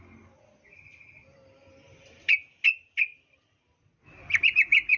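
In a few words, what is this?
bulbul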